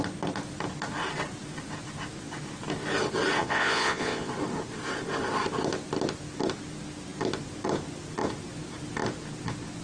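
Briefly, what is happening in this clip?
Long fingernails tapping and clicking on a wooden tabletop in quick runs of sharp taps, with stretches of nails scratching in between.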